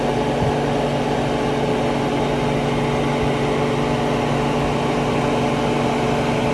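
Steady electrical hum with a faint even hiss: background noise with no notes played and no events.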